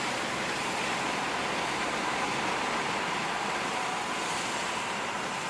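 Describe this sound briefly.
Cabin noise of a Peugeot 208 1.2 PureTech 110 (three-cylinder turbo petrol) driving at road speed: a steady rush of tyre and wind noise.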